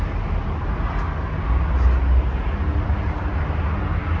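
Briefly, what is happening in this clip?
Distant road traffic from a highway below a high balcony: a steady low rumble of passing cars and trucks, with gentle swells as vehicles go by.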